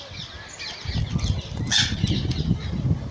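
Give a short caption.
Birds chirping and calling.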